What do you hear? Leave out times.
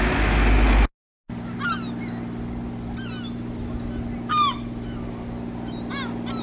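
A flock of birds calling.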